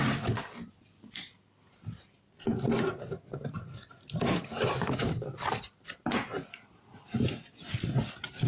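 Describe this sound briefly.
Cardboard shipping carton being handled and opened: its flaps and the laptop box inside scrape and rustle in irregular bursts.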